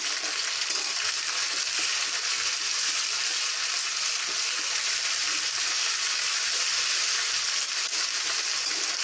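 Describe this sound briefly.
Onion, green chillies and ginger-garlic paste sizzling in hot oil in a kadai while being stirred with a spoon.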